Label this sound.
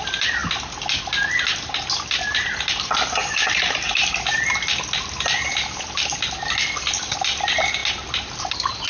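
water trickle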